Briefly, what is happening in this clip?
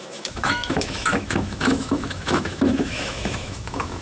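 Hand work on a leather sheath: many sharp clicks and light taps from hand tools and small metal snap fasteners, mixed with the rub of tools and hands on the leather.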